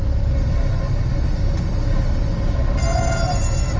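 Cessna 172 rolling out on the runway after touchdown with its engine at idle, a steady low rumble. About three seconds in, a steady horn-like tone with many overtones comes in over it.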